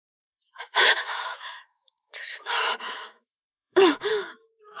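A wounded young woman's gasping breaths, four in a row, with a short voiced moan about four seconds in.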